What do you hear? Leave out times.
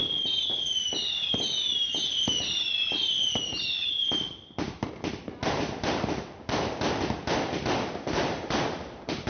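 Venus 100-shot aerial firework cake firing in rapid succession: a dense, unbroken run of pops and bangs as shots launch and burst.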